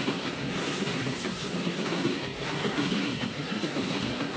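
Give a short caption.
Coal-laden freight hopper wagons rolling past close by: a steady, loud rumble and rattle of steel wheels clattering over the rail joints.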